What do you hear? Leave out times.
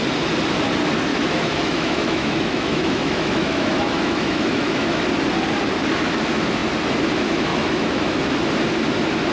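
Steady, continuous rushing noise from an indoor rolling ski slope, its motor-driven carpet belt running with skis sliding on it.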